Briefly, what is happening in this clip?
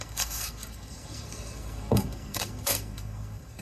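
Aluminium mess-tin pot being taken off a charcoal grill: a few sharp metallic clinks from the pot and its wire handle.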